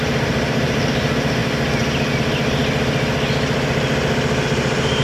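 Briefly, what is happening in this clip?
Steady mechanical hum from an idling machine, its pitch shifting suddenly a few times, with birds chirping throughout.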